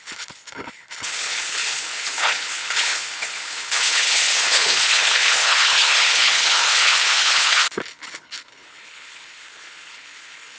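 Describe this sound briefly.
Diced potatoes going into a hot frying pan of meat on a gas stove and sizzling loudly in the oil.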